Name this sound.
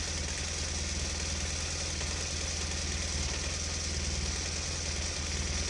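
motorcycle engine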